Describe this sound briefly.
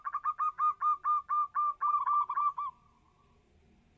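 Zebra dove (perkutut) singing.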